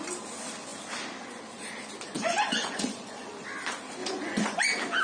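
Young children's voices: two short bursts of high calls and squeals, about two and four and a half seconds in, the second with a sharp falling squeal.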